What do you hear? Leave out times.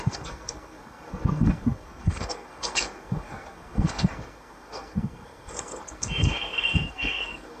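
Irregular clicks and low knocks from the room.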